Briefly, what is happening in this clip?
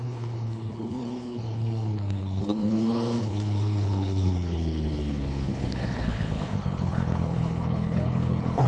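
Zontes 700RR sports motorcycle engine revving hard, its pitch climbing and dropping again and again as it accelerates and shifts.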